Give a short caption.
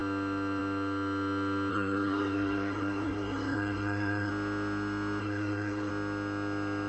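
Electric motor and propeller of an RC Eagle II trainer, heard from a camera mounted on the plane.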